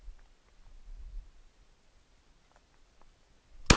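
A single pump-action Mossberg 500 shotgun shot just before the end, very loud and sharp with a short echo. Before it, only a low rumble of wind on the microphone.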